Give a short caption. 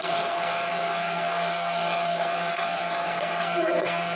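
Scattered small clicks and taps of a multitool screwdriver and screws against a laptop's bottom panel as the screws are driven back in, over a steady hum.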